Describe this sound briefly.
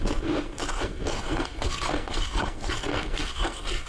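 Loud biting and chewing of a chunk of white snow ice, a dense unbroken run of crisp crunches.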